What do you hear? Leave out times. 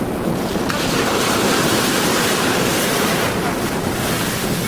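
Sea surf washing on a shingle beach, with wind rumbling on the camcorder microphone; a steady, loud rush of noise that swells and eases.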